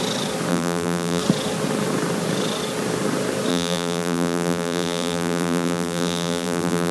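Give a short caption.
Calico domestic cat purring softly and steadily.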